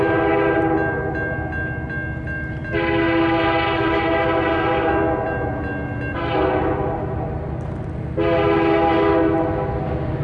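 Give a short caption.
A freight locomotive's multi-tone air horn sounds a series of long and short blasts for a grade crossing over a rising rumble of the approaching train.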